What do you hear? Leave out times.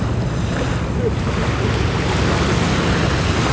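Small waves washing onto a sandy beach, with wind buffeting the microphone; the hiss swells and ebbs.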